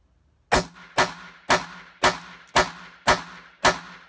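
Ruger SR22 .22 Long Rifle semi-automatic pistol fired in quick succession: seven shots about two a second, each a sharp crack with a short ringing echo, starting under a second in.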